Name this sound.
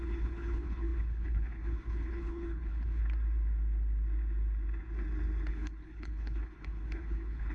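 car engine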